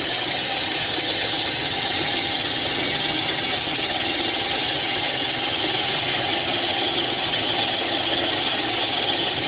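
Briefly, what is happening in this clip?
Band sawmill blade cutting lengthwise through a pear log, a steady hiss over the hum of the mill's motor.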